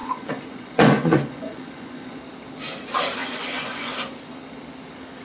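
A plastic water pitcher and cup handled on a countertop while water is measured out: one sharp knock about half a second in, then a rushing splash of poured water for about a second and a half.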